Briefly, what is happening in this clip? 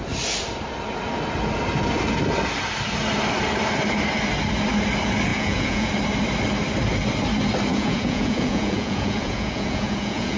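Freight train of tank-container wagons running past at speed: wheels rolling on the rails in a dense, steady rumble with a continuous low hum.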